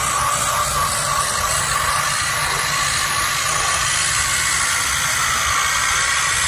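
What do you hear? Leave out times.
Radio-controlled scale tractor running with its loudspeaker sound module playing a steady simulated diesel engine, with a constant hum and hiss.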